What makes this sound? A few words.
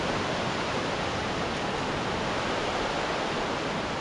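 river rapids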